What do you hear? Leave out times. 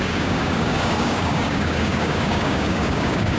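Steady road traffic noise from passing vehicles, with engine and tyre rumble.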